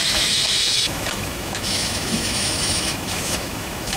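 Felt-tip marker drawn along brown pattern paper: a faint scratchy stroke lasting about a second, then a fainter stroke from about two seconds in, with a couple of light taps in between.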